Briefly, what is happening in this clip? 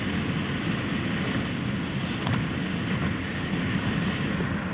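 Steady road noise heard from inside a car cruising on a concrete highway: tyre rumble and wind with engine drone underneath.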